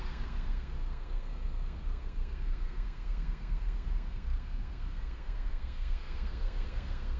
cologne, autobahnabfahrt - innere kanalstrasse, im verkehr
abfahrt von der a 57 in die kölner ampelzone - stehverkehr nachmittags - parallel ausfahrende fahrzeuge
soundmap nrw: social ambiences/ listen to the people - in & outdoor nearfield recordings
27 August 2008, 21:25